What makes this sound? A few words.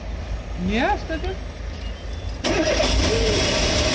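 car engine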